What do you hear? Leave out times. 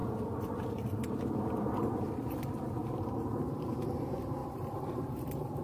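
Footsteps on a plank boardwalk, heard as light irregular clicks and scuffs, over a steady low rumble.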